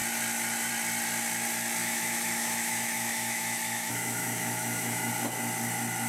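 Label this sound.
vacuum pump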